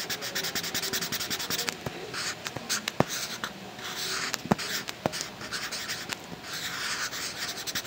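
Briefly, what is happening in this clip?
Fine-tip pen scratching across textured paper, faint: short drawing strokes one after another with brief pauses between them, and stretches of quick back-and-forth strokes.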